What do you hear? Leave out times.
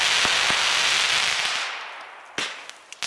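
Raccoon Fireworks Wings of Wrath 200-gram fan cake firing.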